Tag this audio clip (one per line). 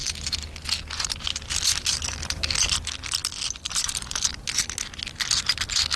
OWI
Shells